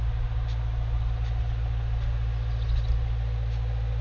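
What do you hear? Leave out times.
Distant John Deere four-cylinder turbodiesel engine running steadily under load, driving a 1200 gpm irrigation pump that feeds a center pivot at 40 to 45 psi. A constant deep hum with a few steady tones above it.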